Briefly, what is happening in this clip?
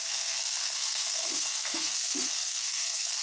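Sliced onions sizzling in hot oil in a nonstick frying pan, being fried until brown.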